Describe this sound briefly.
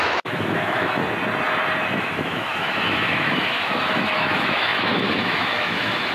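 Twin-engine jet airliner (an Airbus A330) landing: the turbofans' whine builds to its loudest as it goes by and touches down, with a high fan tone falling in pitch as it passes, and a low rumble swells after touchdown. After a sudden cut, another jet airliner (a Boeing 777) whines steadily on approach.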